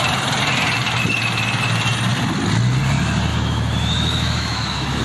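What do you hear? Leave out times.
M60 tank's air-cooled V12 diesel engine running as the tank drives on its tracks, with a high whine over the engine.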